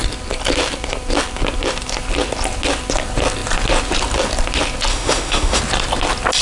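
Crisp fried pani puri shell crunching as it is bitten and chewed: a rapid run of short crackly crunches, with one louder crunch near the end.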